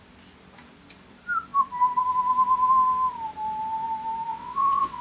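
A person whistling a tune, starting about one and a half seconds in: one clear note at a time, stepping between a few pitches and holding each note a while.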